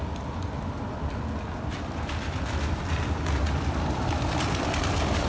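Rain falling on paving and puddles, a steady patter that grows louder over the last few seconds, over a low rumble.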